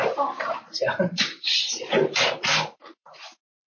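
People talking, with a door being shut during the first few seconds. The talk fades to a few faint scraps for the last second.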